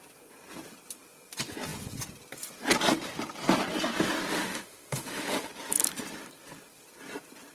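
A clear plastic storage tub being lifted and shifted on a pantry shelf, making irregular scrapes, knocks and rustles against the shelf and the packets around it.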